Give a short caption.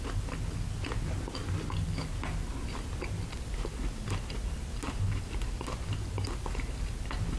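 Close-up bite into a slice of thin-crust pizza.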